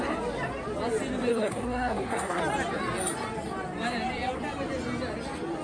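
Several people talking at once: a steady babble of overlapping voices.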